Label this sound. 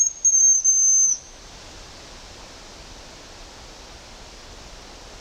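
decoy whistle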